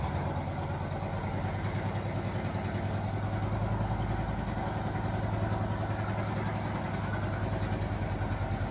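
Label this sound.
truck engine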